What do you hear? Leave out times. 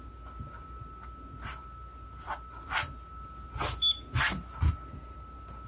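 A paper cutout being handled and pressed down onto a canvas by hand.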